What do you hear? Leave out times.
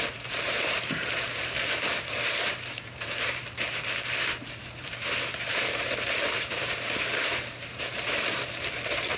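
Tissue paper crinkling and rustling in irregular bursts as a wrapped gift is unwrapped by hand.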